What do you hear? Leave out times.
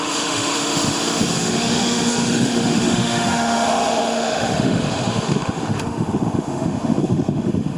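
The Lazer 25cc petrol engine and propeller of a large scale Chipmunk model aircraft running.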